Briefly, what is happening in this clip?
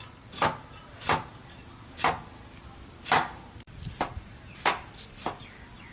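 Cleaver slicing a cucumber on a wooden cutting board.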